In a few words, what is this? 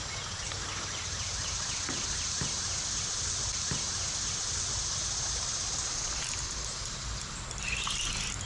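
ambient noise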